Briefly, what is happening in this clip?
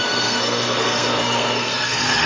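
Table saw cutting through a wooden board.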